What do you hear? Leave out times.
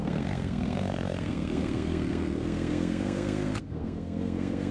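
Small single-cylinder four-stroke trail motorcycle engine running under load on a rough uphill dirt track, the revs rising and falling with the throttle, with rattling and scraping from the bike over rocks.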